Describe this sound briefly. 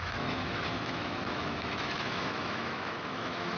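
Aerial fireworks crackling and popping continuously overhead, a dense stream of small sharp cracks from bursting crackle stars, with a steady crowd din underneath.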